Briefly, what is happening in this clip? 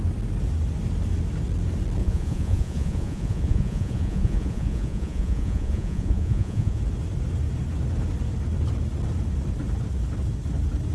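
Mitsubishi L300 pickup's engine running steadily as it is driven, heard from inside the cab.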